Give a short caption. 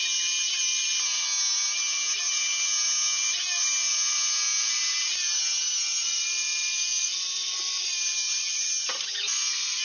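DeWalt jigsaw cutting a curve in a walnut board: a steady motor whine with a hissing blade.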